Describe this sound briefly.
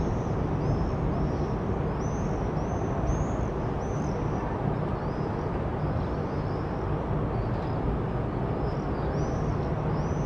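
Birds calling over and over in short, high chirps, above a steady outdoor background noise.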